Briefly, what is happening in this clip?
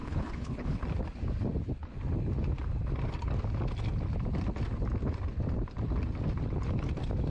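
Mountain bike descending a rocky, stone-flagged trail: tyres clattering and knocking over the stones, with the bike rattling, under steady wind buffeting on the GoPro's microphone.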